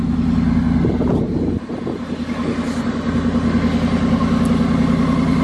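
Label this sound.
truck engine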